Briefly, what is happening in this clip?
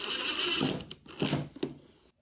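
Electric delta sander running.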